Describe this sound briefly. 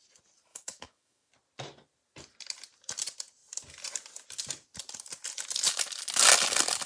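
Foil wrapper of a Topps Chrome baseball card pack being torn open and crumpled. A few faint clicks of cards being handled come first.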